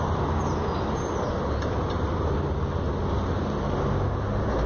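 Steady wind noise rushing over a phone microphone while riding a bicycle, a continuous low rumbling hiss with no clear engine or tone.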